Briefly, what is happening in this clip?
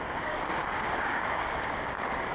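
Ice hockey practice on the rink: a steady hiss of skate blades scraping and carving the ice, with a few sharp clacks of sticks and pucks.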